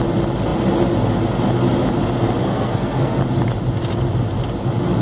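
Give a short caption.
Steady engine and road noise heard from inside a moving car.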